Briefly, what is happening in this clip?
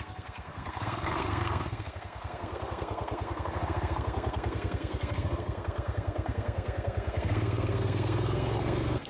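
Royal Enfield Himalayan's single-cylinder engine running at low speed over a rough dirt and rock track.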